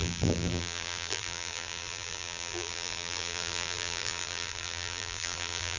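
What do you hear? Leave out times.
Chopped tomatoes and meat frying in a stone-coated pan, a steady sizzle.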